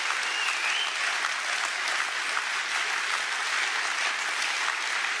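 Large audience applauding, a dense, steady clapping that holds an even level, with a short whistle about half a second in.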